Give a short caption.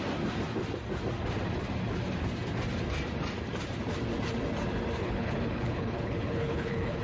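Freight cars of a mixed train (covered hoppers, boxcars and tank cars) rolling past close by. Their steel wheels clack over the rail joints under a steady, loud rolling noise.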